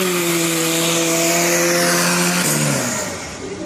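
Drag cars launching hard off the start line, a Seat Leon and a diesel VW Golf TDI, with a loud engine note held at a steady pitch under full throttle. About three seconds in, the note drops in pitch and fades as the cars pull away down the strip.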